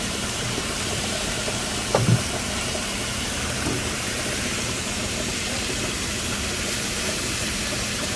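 Asparagus sizzling in butter in a frying pan: a steady hiss, with a brief thump about one and a half seconds in.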